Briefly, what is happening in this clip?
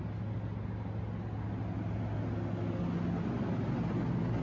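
NJ Transit multilevel commuter train pulling out and rolling past, its wheels rumbling on the rails, with the steady engine note of its ALP-45DP locomotive growing louder as the locomotive at the rear draws level.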